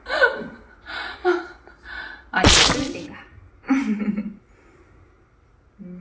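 A woman laughing in short bursts, then a single loud, sharp breathy burst about two and a half seconds in, followed by another short vocal sound and a brief low hum near the end.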